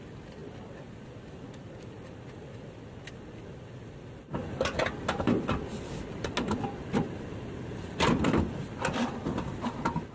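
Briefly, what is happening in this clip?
Metal parts of a homemade angle-grinder slide guide being handled and fitted by hand.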